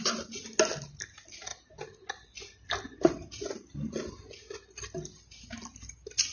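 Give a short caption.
A person biting kernels off a boiled corn cob and chewing them, with irregular short crunches and mouth clicks.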